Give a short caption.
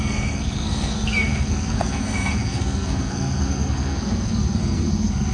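Outdoor ambience with a steady low rumble and a faint high insect drone.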